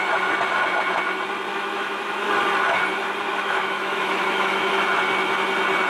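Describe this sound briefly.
Electric mixer grinder running at a steady speed, grinding beetroot with water in its juicer jar.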